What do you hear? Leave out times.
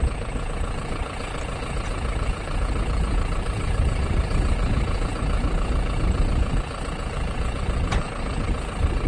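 John Deere loader tractor's diesel engine idling.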